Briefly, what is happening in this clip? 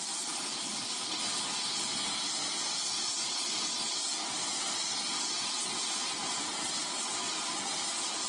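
Oxyacetylene torch flame hissing steadily while it heats the edge of a large Damascus steel blade for differential edge hardening.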